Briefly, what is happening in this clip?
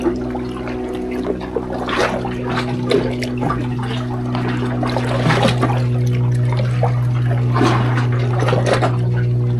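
Small sea waves lapping and splashing irregularly against shore rocks.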